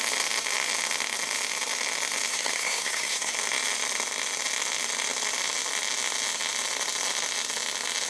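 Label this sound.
welding arc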